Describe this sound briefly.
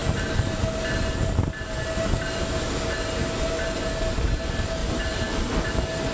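Retired Budd R32 subway cars being towed slowly past on street track, wheels rumbling and clattering on the rails.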